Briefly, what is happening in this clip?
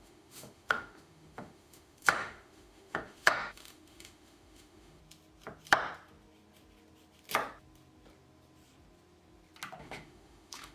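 Kitchen knife cutting through raw sweet potato and knocking on a wooden cutting board.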